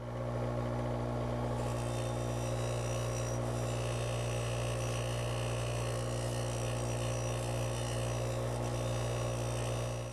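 Bench grinder motor running steadily with a steady hum, a Scotch-Brite unitized wheel spinning on it while steel tap-wrench parts are held against the wheel to clean and deburr them. The sound drops out sharply twice, once shortly after the start and once near the end.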